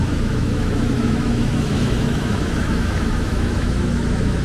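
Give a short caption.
Steady low rumble of city street traffic.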